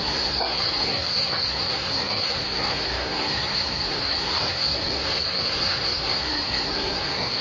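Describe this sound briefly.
Crickets chirping in a continuous high, pulsing trill over a steady background hiss with a few faint scattered ticks.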